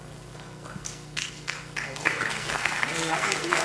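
Audience applause: a few separate claps about one and a half seconds in, swelling into steady full applause from about two seconds in.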